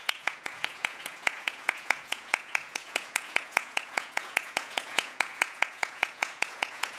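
Audience applauding, with one pair of hands clapping loudly and evenly, about five claps a second, over the softer clapping of the rest of the room.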